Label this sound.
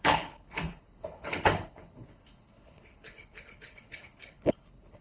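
water pouring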